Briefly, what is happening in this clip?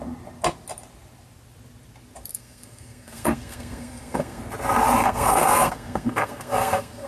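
Hands handling a mini PC and its mounting bracket on a mat: two sharp clicks.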